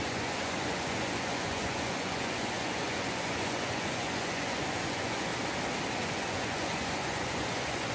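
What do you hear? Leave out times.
Water pouring over a small weir and rushing through the shallow river below: a loud, steady rush.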